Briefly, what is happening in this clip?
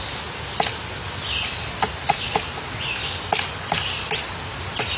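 Pileated woodpecker chiselling into a tree trunk as it digs out a large cavity.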